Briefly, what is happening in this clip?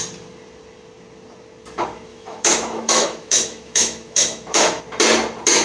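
Handheld kitchen gas lighter clicking repeatedly at a gas stove burner.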